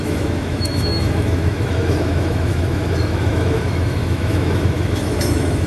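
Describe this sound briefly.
Narrow-gauge freight wagons loaded with tank containers rolling past close by: a steady rumble and rattle of wheels on rail.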